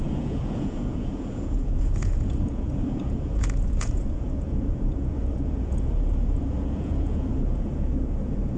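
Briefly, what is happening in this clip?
A car driving at steady road speed, heard from inside the cabin: a continuous low engine and tyre rumble, with a few brief low thumps from the road.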